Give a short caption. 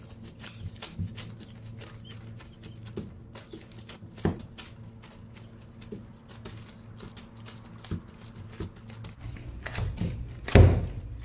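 Pizza dough being kneaded by hand on a countertop: soft taps and rubbing of dough and rubber gloves against the counter.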